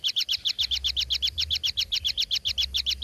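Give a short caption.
Kingfisher nestlings calling nonstop in a rapid, high, steady chirping trill, with a low intermittent rumble underneath.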